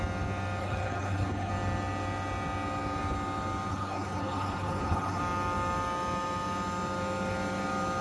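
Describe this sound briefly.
York variable-speed-drive screw chiller running: a steady low hum with several steady high whining tones over it.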